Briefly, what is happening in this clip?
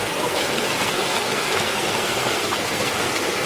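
Steady rushing of a fast-flowing stream, an even water noise with no separate splashes, easing off slightly in loudness over the last part.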